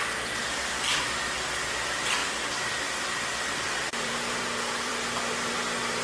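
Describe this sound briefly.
A steady hiss of background noise.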